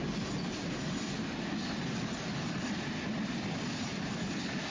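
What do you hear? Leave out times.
Safetran mechanical railway warning bell ringing with repeated strokes as a train approaches.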